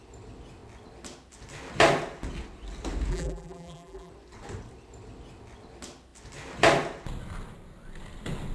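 Skateboard on a concrete floor: urethane wheels rumbling as it rolls, with two loud sharp clacks of the board hitting the concrete, a little over one and a half seconds in and again about six and a half seconds in, during fakie bigger flip attempts, plus a few fainter knocks.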